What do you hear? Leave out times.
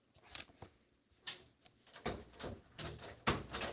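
Irregular clicks, knocks and rustling handling noises.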